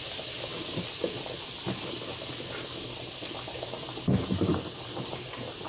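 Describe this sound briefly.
Diced onions and bell peppers sizzling faintly in oil in a frying pan, a soft steady hiss that fades a little.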